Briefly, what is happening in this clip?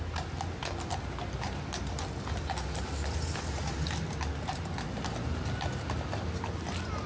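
Horse hooves clip-clopping on cobblestones at a walk, a quick, uneven run of sharp clops.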